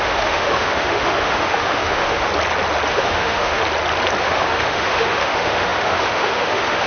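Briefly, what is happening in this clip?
Shallow stream running over rocks, heard close to the water: a steady, even rushing and burbling.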